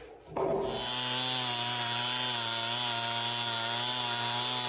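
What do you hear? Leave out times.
A thump.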